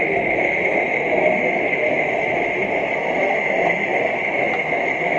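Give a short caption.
Steady running noise of a gauge 0 model train carrying the camera along the layout: a continuous whirr with a constant high whine above it.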